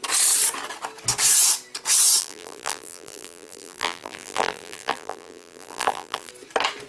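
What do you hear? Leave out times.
Sandpaper on a sanding block rubbing along the edges of Baltic birch plywood by hand, a dry scratchy hiss.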